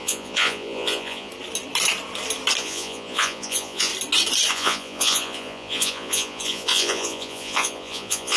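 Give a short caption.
Steel spoon stirring raw prawns in a thick mustard and poppy-seed paste inside a stainless-steel box, clinking and scraping irregularly against the metal sides.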